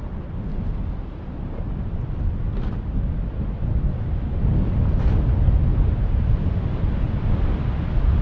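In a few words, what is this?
wind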